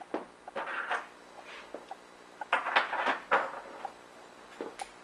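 Video cables and a small VGA plug adapter being picked up and handled on a tabletop: rustling and light clicks, with a louder clatter about two and a half seconds in.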